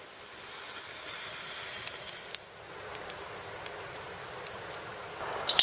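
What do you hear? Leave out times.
A small twig fire catching and burning, with a few scattered crackles over a steady rushing background.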